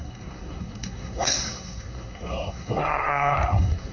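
Golf driver striking a teed ball: one sharp crack about one and a half seconds in. Near the end come two drawn-out, wavering vocal sounds, the second longer.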